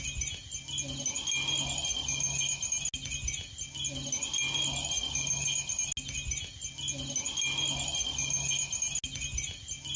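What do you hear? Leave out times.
Many Japanese fūrin, painted glass wind chimes, tinkling together in a breeze: a continuous patter of small high rings over steady ringing tones.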